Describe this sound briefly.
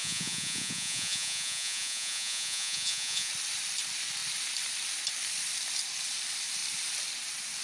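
Sausages and meat frying on a flat barbecue hotplate: a steady sizzle with a few sharp pops of spitting fat.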